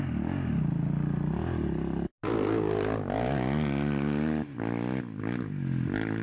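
Quad bike (ATV) engines revving and easing off, rising and falling in pitch. The sound breaks off completely for an instant about two seconds in.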